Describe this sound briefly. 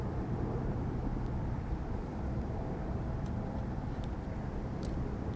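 Hooked largemouth bass splashing at the water's surface in several short bursts as it is landed.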